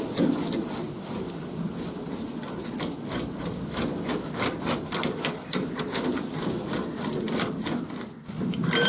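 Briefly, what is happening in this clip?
Ratchet socket wrench clicking in quick runs as the rocker-shaft bolts on a Nissan SD22 diesel's cylinder head are loosened.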